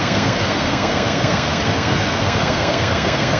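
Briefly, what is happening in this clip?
Mountain stream running and splashing over rocks after a rain shower, a steady rush of water. It breaks off abruptly a few times.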